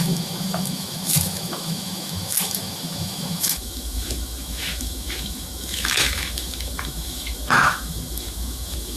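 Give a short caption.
Plastic cling wrap crinkling as it is peeled off a bowl.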